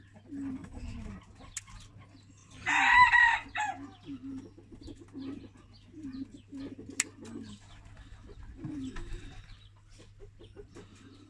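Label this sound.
rooster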